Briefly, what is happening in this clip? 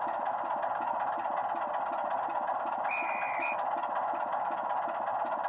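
Model diesel locomotive's DCC sound decoder playing a Class 24 diesel engine at idle.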